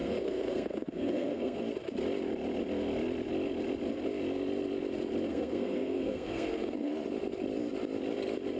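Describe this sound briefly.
Yamaha dirt bike engine coming to life and being blipped.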